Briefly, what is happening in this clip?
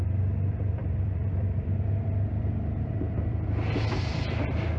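Side-by-side UTV engine running steadily under way on the trail, heard from inside the machine as a deep drone.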